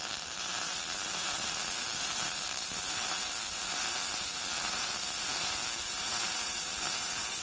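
MIG welder arc laying one continuous bead on steel bracket and tube: a steady crackling sizzle that starts at once and holds unbroken.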